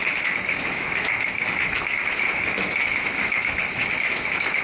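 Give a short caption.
Heavy rain mixed with dime- to quarter-sized hail pelting a wooden deck: a dense, steady patter of countless small hits.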